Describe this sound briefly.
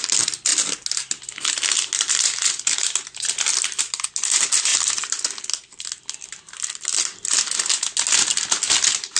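Thin plastic packaging bags crinkling in repeated bursts as hands open and pull them apart.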